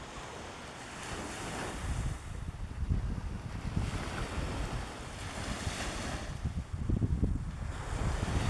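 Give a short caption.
Small sea waves washing onto a sandy beach.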